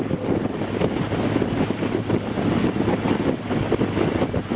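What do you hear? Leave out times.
Motorboat engine running steadily, with wind buffeting the microphone.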